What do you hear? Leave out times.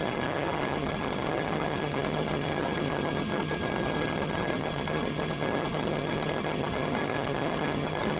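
HK Fox foam model glider's electric motor and propeller whining steadily at an unchanging pitch, heard from a camera on the airframe in flight, with heavy wind noise on the microphone.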